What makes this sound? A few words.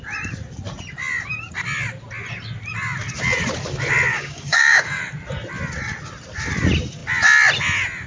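birds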